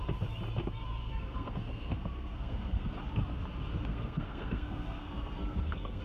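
Automatic car wash running over the car, heard from inside the cabin: a steady low noise of water spray and machinery on the bodywork, with scattered small knocks.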